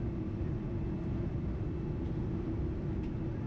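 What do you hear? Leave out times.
Steady cabin roar of a Boeing 787-9 on its landing approach, heard from a window seat beside the wing and its GE GEnx-1B engine, with a steady low hum running through it.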